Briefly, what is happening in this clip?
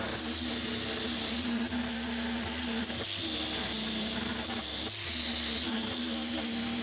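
Handheld orbital sander running steadily as it sands paint off an aluminium body panel: a continuous buzzing hum with the hiss of the pad on the surface, rising and falling slightly as it is worked across the panel.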